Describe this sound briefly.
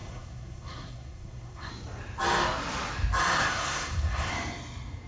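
A woman's heavy, strained breathing in pain: separate noisy breaths and snorting gasps.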